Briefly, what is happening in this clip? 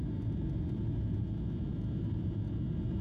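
Boeing 737-800's CFM56-7B jet engines, heard inside the cabin over the wing, spooling up to takeoff thrust.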